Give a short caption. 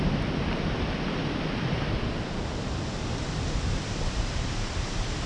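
Storm wind rushing steadily ahead of a thunderstorm, with a low rumble of wind buffeting the microphone.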